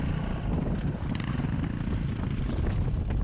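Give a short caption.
Dirt bike engine running under changing throttle, its pitch rising and falling, over a continuous rush of noise.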